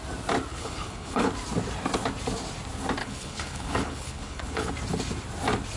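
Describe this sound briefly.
Handling noise as a sewer inspection camera's push cable is fed into the sewer line: irregular clicks and knocks.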